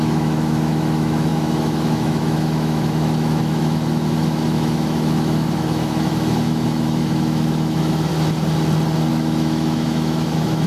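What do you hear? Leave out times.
Piper Archer's four-cylinder Lycoming engine and propeller at full takeoff power, heard from inside the cabin.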